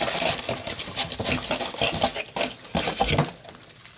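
Crisp, dry crackling and rustling of preserved hydrangea florets handled in the fingers, a dense run of small crackles that dies down near the end.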